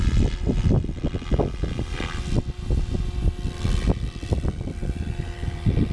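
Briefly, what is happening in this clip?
SAB Goblin 570 electric RC helicopter flying: a whining rotor and motor tone that rises and falls in pitch as it manoeuvres, with wind buffeting the microphone.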